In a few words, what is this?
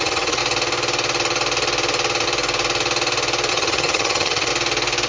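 machine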